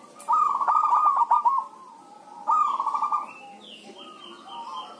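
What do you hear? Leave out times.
Several zebra doves (perkutut) cooing and answering one another. Each call is a short phrase of rapid coo notes.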